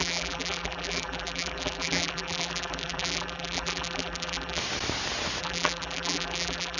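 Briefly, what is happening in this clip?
Steady hiss of an old, worn recording.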